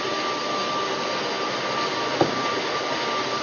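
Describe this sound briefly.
Electric blender pureeing tomatoes.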